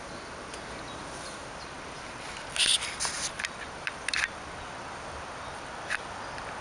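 A cluster of sharp clicks and taps about two and a half to four and a half seconds in, with one more near the end, over a steady faint hiss.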